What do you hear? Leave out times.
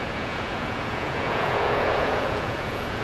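Jet noise from a Boeing 767-300ER's twin turbofan engines at takeoff power as the airliner rolls down the runway and lifts off. The noise swells and eases in waves, with a faint steady whine, and slowly fades as the plane climbs away.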